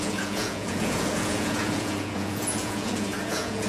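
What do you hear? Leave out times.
Automatic paper dona-making machine running, pressing silver-foil paper bowls with a continuous mechanical clatter of short knocks over a steady hum.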